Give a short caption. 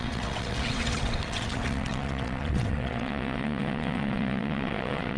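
Steady hum of a boat motor throughout.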